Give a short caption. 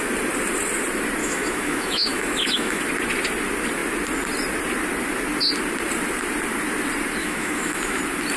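Short, high bird chirps and calls, a dozen or more, scattered irregularly over a steady background hiss.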